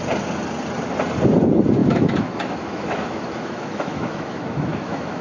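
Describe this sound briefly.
Indian Pacific passenger carriages rolling slowly past, a steady rumble of steel wheels on the rails.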